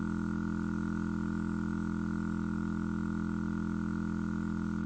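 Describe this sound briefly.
Small battery-powered airbrush compressor motor running with a steady hum while the airbrush sprays.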